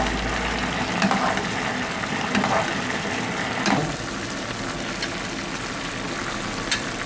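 Thick tomato sauce with pieces of stockfish cooking in a pan over a low gas flame, giving a steady sizzle, while a metal spoon stirs and bastes. The spoon clicks against the pan a few times.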